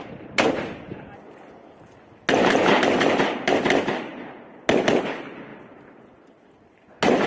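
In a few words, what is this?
rifle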